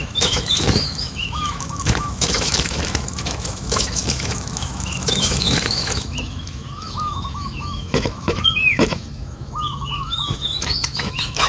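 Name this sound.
bird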